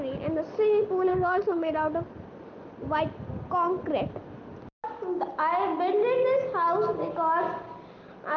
Beacon House Society Rd, Beacon House Society, Lahore, Punjab, Pakistan - my view
19 July 2018, ~08:00